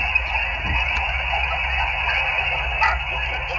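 Guohetec Q900 HF transceiver's speaker on 20-metre upper sideband, giving steady band-noise hiss through the narrow receive filter while listening after a CQ call, with no station answering. The hiss starts and stops abruptly as the radio switches between transmit and receive.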